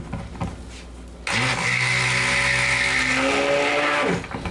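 Electric stick blender running in cold-process soap batter, mixing the lye water into the oils: it switches on abruptly about one and a half seconds in, runs steadily for about three seconds with a motor hum and hiss, and winds down near the end.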